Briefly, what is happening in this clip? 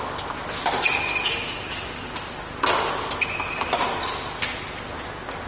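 Tennis rally on an indoor hard court.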